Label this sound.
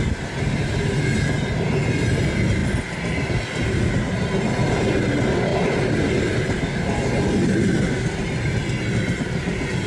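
passenger train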